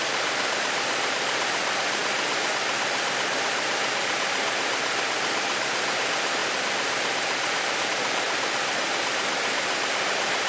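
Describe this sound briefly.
Beechcraft Bonanza's piston engine and propeller at takeoff power, heard inside the cabin as a steady, even drone mixed with rushing air noise through the takeoff run and initial climb.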